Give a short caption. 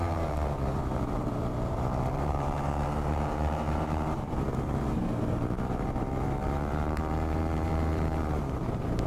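Yamaha R15's single-cylinder engine heard from the rider's seat at road speed.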